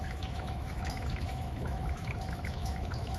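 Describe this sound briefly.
Light rain: scattered raindrops ticking and dripping on surfaces close to the microphone.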